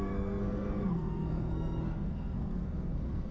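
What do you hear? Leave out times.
Dodge Hellcat Redeye's supercharged Hemi V8 pulling under acceleration.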